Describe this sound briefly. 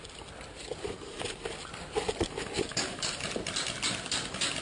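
Footsteps and gear knocking as an airsoft player moves about.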